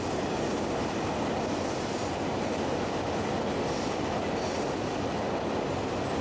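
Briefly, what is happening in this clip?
Long freight trains running past on an elevated line: a steady rumble and clatter of container-wagon wheels over the rail joints.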